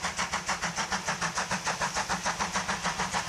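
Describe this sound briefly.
Steam locomotive C12 66's exhaust blasts in a fast, steady rhythm as it works hard up a steep grade, a powerful chuffing from the chimney.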